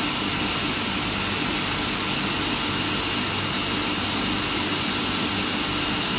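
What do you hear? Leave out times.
Steel-plate induction quenching line running: a steady high-pitched whine over a constant rushing noise and a low hum, with no change in the machinery's sound.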